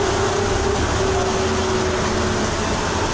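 Cabin noise inside a moving hybrid double-decker bus: a steady low rumble and road noise, with a thin steady whine that fades out about two-thirds of the way through.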